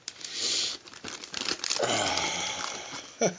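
A plastic zipper storage bag being pulled open and handled, its plastic crinkling and crackling, with a short hiss about half a second in.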